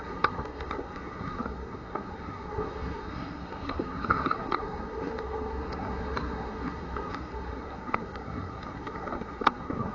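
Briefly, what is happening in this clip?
Wind rushing past a hang glider's mounted camera in flight, a steady rush with scattered short clicks and taps from the glider's frame and rigging.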